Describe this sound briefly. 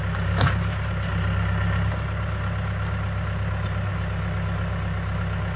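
Mahindra compact tractor's diesel engine running steadily at idle, with a few brief sharp knocks now and then.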